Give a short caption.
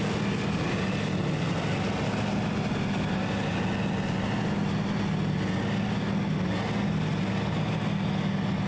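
John Deere 6950 self-propelled forage harvester running under load as it chops grass silage and blows it into a trailer, with a tractor running alongside.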